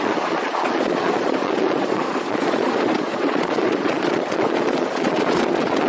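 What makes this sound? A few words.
ocean waves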